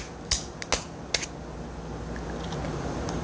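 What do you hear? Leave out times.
Small plastic spoon tapping and picking at a raw eggshell.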